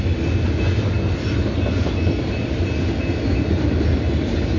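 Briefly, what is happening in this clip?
Autorack freight cars rolling past: a steady rumble of steel wheels on rail, with a thin wheel squeal and scattered clanks.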